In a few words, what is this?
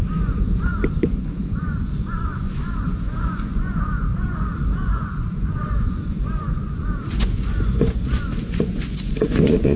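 animal call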